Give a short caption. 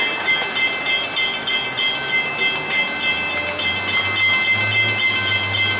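Railroad grade-crossing bell ringing in a fast, steady rhythm, the warning that a train is approaching.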